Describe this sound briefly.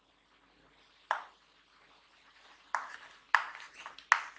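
Chalk writing on a chalkboard: clusters of short, sharp scratching strokes and taps as letters are formed, in bursts with brief pauses between words.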